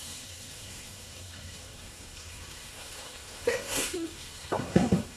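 Steady hiss of food sizzling in a wok as spiced liquid is poured in, followed by two brief, louder knocks near the end.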